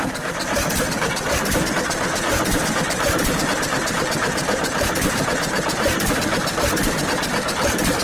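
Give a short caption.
John Deere 1 1/2 hp Type E hit-and-miss engine running on a battery and low-tension coil ignition, with no magneto.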